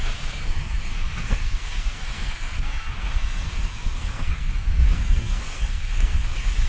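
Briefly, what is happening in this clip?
Wind buffeting the microphone as it moves at skating speed, with a steady rolling hiss from inline skate wheels on the concrete track.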